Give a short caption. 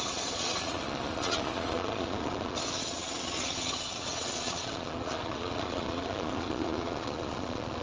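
Homemade engine-driven srekel sawmill ripping freshly felled teak.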